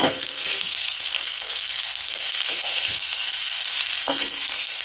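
Chopped onion sizzling steadily in hot oil in a metal wok, with a metal spatula stirring it and clicking against the pan a few times near the start and once at about four seconds.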